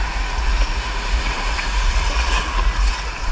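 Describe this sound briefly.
Wind buffeting the camera microphone over the steady hiss and splash of surf and water around a surfski being paddled through small breaking waves.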